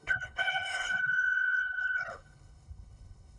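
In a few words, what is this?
rooster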